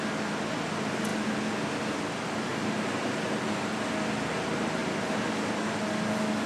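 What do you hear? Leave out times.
Inclined elevator car climbing its sloped track toward the upper station, a steady mechanical running hum that grows slightly louder as the car nears.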